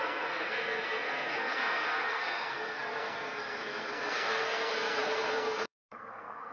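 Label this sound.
jet airliner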